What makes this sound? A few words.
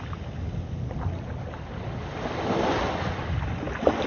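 ocean waves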